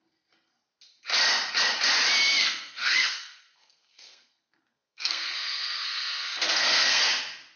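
18V brushless cordless impact wrench loosening a nut from a bolt held in a vise, in two short loud bursts with a whine that rises and falls. Then, after a pause, it runs steadily as it drives the nut back on, going louder for about a second near the end as it tightens.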